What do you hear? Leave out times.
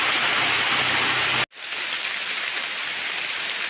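Heavy rain falling steadily, a dense even hiss.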